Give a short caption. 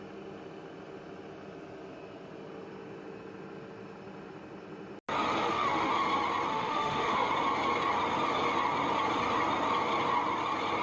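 Dean Smith and Grace Type 21 lathe turning a grade 5 titanium bar. It starts as a quieter steady running hum.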